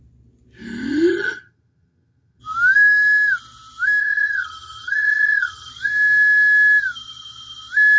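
Burger King Rio 2 Charlie anteater toy slide whistle, its tongue being the slide, blown and slid back and forth so the pitch jumps up and down between two notes, five high notes in all, the last one held long. A short breathy rising sound comes first, about half a second in.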